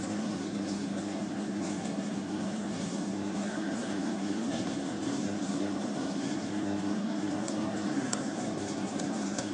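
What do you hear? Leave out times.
Steady low electrical hum of reef aquarium pumps running, with a faint fizzing crackle of water.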